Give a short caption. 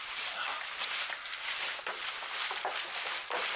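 Irregular scuffs, knocks and rustles of people moving about and handling gear close to a handheld camera.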